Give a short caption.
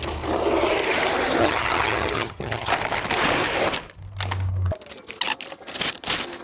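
Brown paper wrapping being torn and pulled off a long cardboard box.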